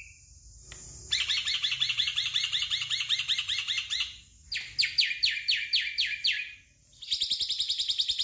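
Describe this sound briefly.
Black-winged myna (jalak putih) singing.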